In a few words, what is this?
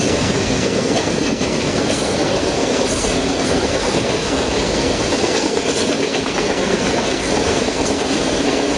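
freight train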